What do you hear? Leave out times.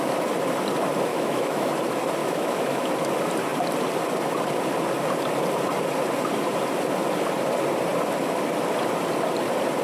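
Shallow, fast-flowing stream running over stones, a steady, even water sound.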